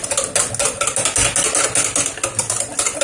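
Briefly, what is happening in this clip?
Wire balloon whisk beaten fast by hand through liquid egg batter in a glass bowl, its wires clicking rapidly against the glass.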